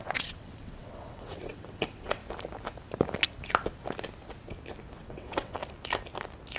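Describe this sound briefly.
Close-miked eating sounds: biting and chewing a strawberry cream sandwich of soft bread, cream and fresh strawberry halves, with many sharp, wet mouth clicks and smacks scattered throughout.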